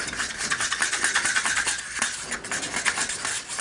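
Wooden craft stick stirring acrylic paint and Floetrol in a small cup: a faint, rapid, steady scraping as the stick rubs round the cup's sides and bottom.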